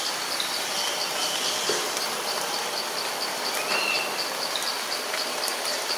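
An insect chirping in a steady rhythm, about four short high chirps a second, over an even background hiss.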